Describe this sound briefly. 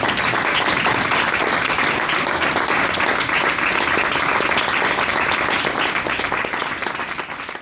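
Audience applauding. A couple of lone claps come first.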